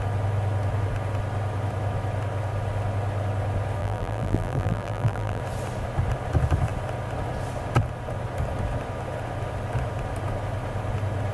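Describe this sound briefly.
Steady low hum with a faint buzz over it, with a few light clicks of keyboard typing.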